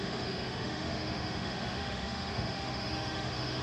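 Construction machinery engine running steadily, with a constant low hum.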